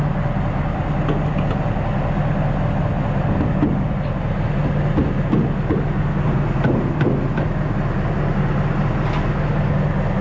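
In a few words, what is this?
truck engine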